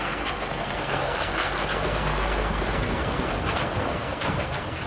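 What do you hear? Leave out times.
Steady hiss of rain with scattered drop ticks while a vehicle drives on a wet gravel road.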